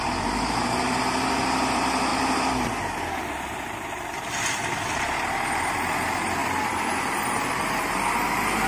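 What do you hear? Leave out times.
Heavy truck engine running steadily.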